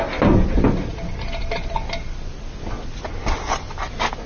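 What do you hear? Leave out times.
Irregular metallic clinks and knocks with bursts of handling and rustling noise, as tools and the sheet-metal parts of an air handler's blower assembly are handled.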